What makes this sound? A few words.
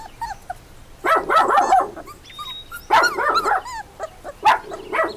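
puppy, duck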